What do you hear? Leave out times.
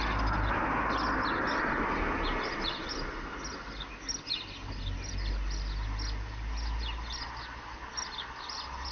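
Small birds chirping repeatedly, short high calls throughout. A vehicle passes.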